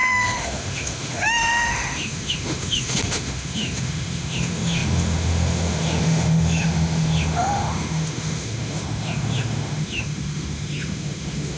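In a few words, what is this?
chicken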